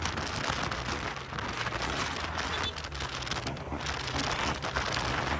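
Wind rushing over the microphone with the steady low hum of a Yamaha TMAX maxi-scooter's parallel-twin engine running at cruising speed.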